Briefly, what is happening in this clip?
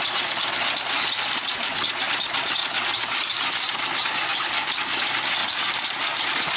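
Small hit-and-miss stationary gasoline engine running, a steady run of rapid clicks and exhaust pops, with other old engines running around it.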